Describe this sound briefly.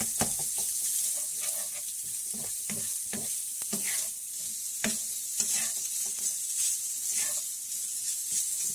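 Cooked ground beef sizzling in fat in a frying pan while being stirred. A steady frying hiss runs under repeated short scrapes and taps of the utensil against the pan.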